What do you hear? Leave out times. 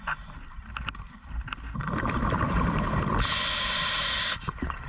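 Scuba diver breathing underwater through a regulator.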